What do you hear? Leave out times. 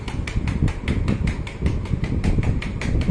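Rapid, even patter of hand taps from chest percussion on a patient's chest, a chest physiotherapy technique for loosening lung secretions, over a steady low rumble.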